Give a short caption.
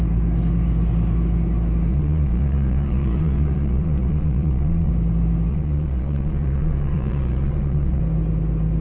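Heavy truck's engine and road noise heard inside the cab, a steady low drone with a constant hum, as it climbs a long grade at low speed.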